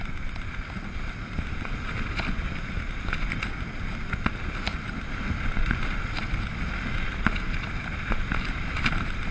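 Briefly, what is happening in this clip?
Mountain bike rolling fast along a woodland trail, heard from a handlebar-mounted camera.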